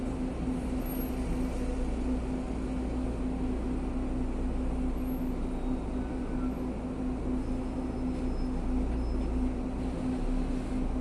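City bus engine running at low speed in stop-and-go traffic, heard from inside the bus cabin: a steady low rumble with a constant hum.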